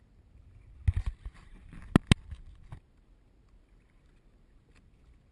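Low water and wind noise around a plastic sit-on-top kayak, broken about a second in by a cluster of loud knocks, then two sharp clicks a second later, as the angler handles the rod and reel on the hull.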